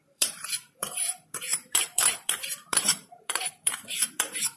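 Sugar being knocked out of a fluted glass bowl into a stainless steel mixer jar: a run of sharp clinks, about three a second, starting about half a second in, as the glass bowl is tapped against the steel jar.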